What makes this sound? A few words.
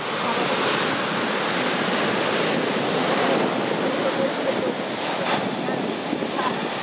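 ocean waves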